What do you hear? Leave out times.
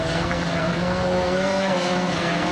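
Speedway saloon cars racing on a dirt oval, several engines running hard at once, their pitch rising and falling as the drivers go on and off the throttle.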